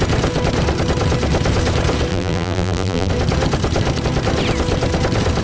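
Sustained automatic rifle fire: a rapid, unbroken string of shots that starts suddenly.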